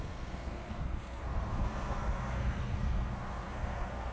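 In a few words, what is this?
locomotive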